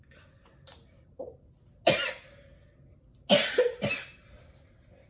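A person coughing three times: one cough about halfway through, then two close together a second and a half later.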